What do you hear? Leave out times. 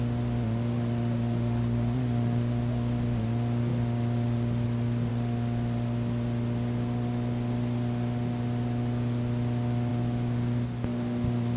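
Steady electrical mains hum with several overtones over a faint hiss, from the playback of a VHS home-video tape that carries no recorded sound.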